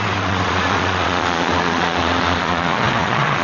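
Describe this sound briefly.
Steady noise of city road traffic as cars pass close by.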